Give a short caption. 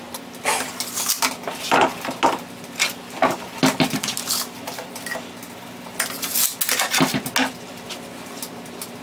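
Scattered knocks and clatter of wood and hand tools being handled.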